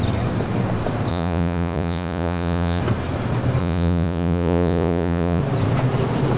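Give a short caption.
Car and van engines running on a street.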